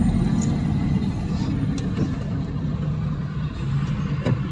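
Steady low rumble of a car's engine and road noise heard from inside the cabin, creeping in heavy traffic. A faint click about two seconds in and another near the end.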